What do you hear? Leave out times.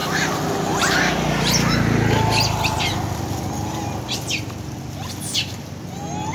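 Long-tailed macaques giving short high squeaks and chirps as they chase each other.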